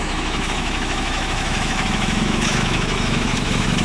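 Hanwan G5 concrete mixer truck's diesel engine running steadily, its low rumble growing louder about one and a half seconds in.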